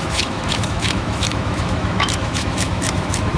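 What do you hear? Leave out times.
Katla flesh being pulled through an upright curved bonti blade.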